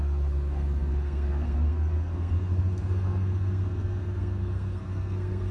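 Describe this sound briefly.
Steady low drone of heavy dockside and ship machinery, with a fainter steady hum above it and scattered distant voices.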